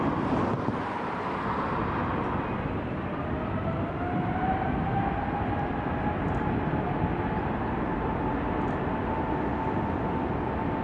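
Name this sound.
jet engine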